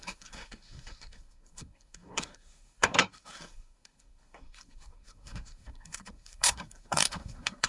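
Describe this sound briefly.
Metal clicks and clinks as the bar, chain and sprocket cover of a vintage Craftsman Power-Sharp chainsaw are fitted by hand.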